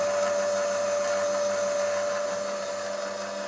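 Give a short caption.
YMC electric screw oil press running steadily as it presses almonds, its motor giving a constant whine over the grinding of the screw.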